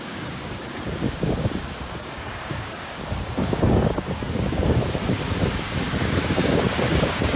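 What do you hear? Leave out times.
Sea surf breaking and white water washing up the beach, with wind gusting on the microphone in bursts.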